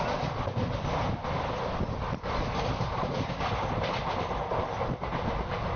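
Indian Railways express passenger train running at speed, heard from on board at the coach side: a steady loud rumble and rattle of coach wheels on the track, with a few sharper clacks over rail joints.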